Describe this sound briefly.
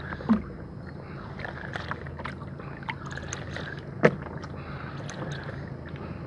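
Sounds of handling gear on a small outrigger fishing boat at sea: scattered sharp knocks and clicks from a fishing rod and spinning reel over a steady low background.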